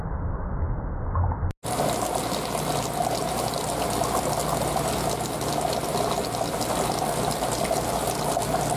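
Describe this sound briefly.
Water circulating in an aquarium tank.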